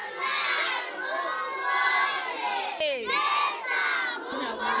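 A crowd of children shouting and cheering together, many high voices at once, with a brief break about three seconds in.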